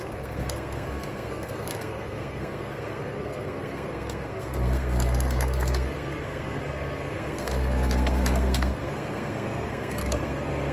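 Wheeled forest harvester working: its engine and hydraulics run steadily and rise in two heavy, deeper surges about four and a half and seven and a half seconds in as the harvester head grips and processes a pine stem. Branches and wood crack and snap repeatedly over the machine noise.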